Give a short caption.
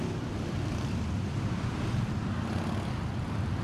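A stream of motorcycles and cars passing on a multi-lane highway, with a steady rumble of engines and tyre noise.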